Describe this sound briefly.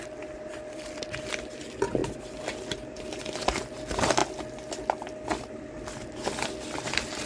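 A mailed package being opened by hand: irregular crinkling, rustling and tearing of the packaging, with sharper crackles now and then, over a faint steady hum.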